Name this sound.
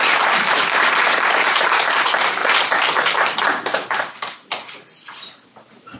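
applause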